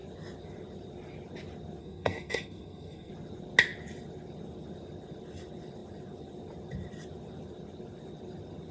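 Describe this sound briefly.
A spoon clinking and scraping against a measuring cup while scooping out sticky peanut butter: about half a dozen sharp, spaced-out clinks over a steady low room hum.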